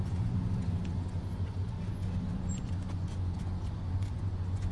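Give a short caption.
1996 Chevrolet Impala SS's 5.7-litre LT1 V8 idling: a steady low exhaust rumble that swells and eases a little, with a few faint clicks over it.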